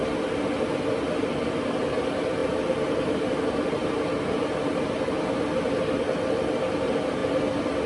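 TIG welding arc from a Jess ProTIG 220 AC/DC welder running continuously while a bead is laid along an exhaust pipe seam: a steady hiss with a constant hum.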